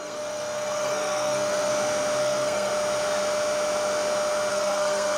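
Steady electrical hum with a constant tone and a low hiss, unchanging throughout: the background noise of the recording between spoken phrases.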